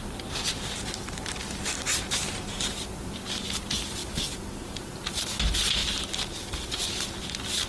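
A knife slicing and scraping through a soft chocolate sponge sheet on parchment paper, with light crinkling of the paper. The loudest sound is a soft thump with a sharp click about five and a half seconds in, as the sponge sheet is handled.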